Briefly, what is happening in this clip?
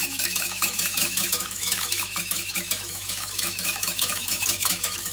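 Metal balloon whisk beating eggs in a ceramic bowl: fast, continuous clicking and scraping of the wires against the bowl.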